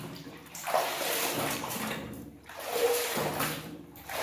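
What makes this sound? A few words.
water sloshing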